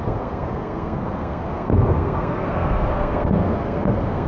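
Distant aerial firework shells bursting: three booms, the first the loudest and the last two half a second apart, over a steady low background rumble.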